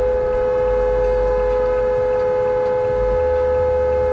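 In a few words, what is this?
car horn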